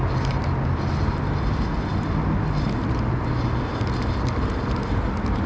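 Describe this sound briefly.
Steady rumble of road traffic with a low hum, and a few brief sharp clicks.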